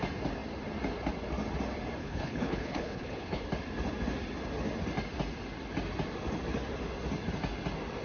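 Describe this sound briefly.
A long train rolling past, its wheels clicking over the rail joints in a continuous clatter over a steady rumble.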